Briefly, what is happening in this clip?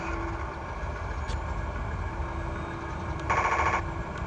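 1/16 scale RC Panzer IV tank driving over rough ground: a steady mechanical running sound of its drive motors and gearing, with a whine.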